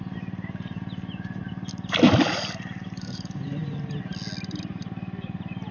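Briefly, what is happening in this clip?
Hooked mrigal carp thrashing at the water surface.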